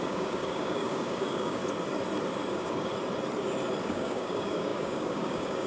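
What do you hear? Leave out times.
Propane burners of a two-burner Coleman camp stove running with a steady hiss under two pans of frying vegetables and mushrooms.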